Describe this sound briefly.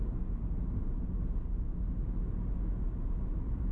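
Steady tyre and road noise with low engine rumble inside a moving car's cabin.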